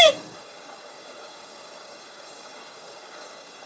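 A woman's short, very loud squealing laugh that rises sharply in pitch and then falls, lasting under a second, followed by quiet room tone.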